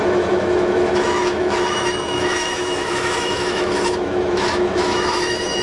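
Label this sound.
bandsaw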